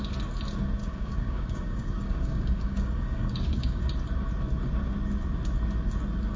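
Water running steadily from a gooseneck faucet into a stainless-steel scrub sink and splashing over hands as the fingernails are cleaned under the stream.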